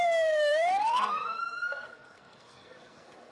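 Ambulance siren wailing: one long falling sweep, then a quick rise, cutting off about one and a half seconds in. It signals an ambulance bringing in more wounded.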